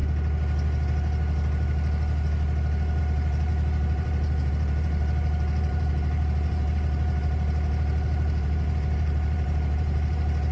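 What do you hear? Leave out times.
The inboard diesel engine of an abra, a wooden water taxi, running steadily with the boat under way: a loud, unchanging low drone with a steady whine above it.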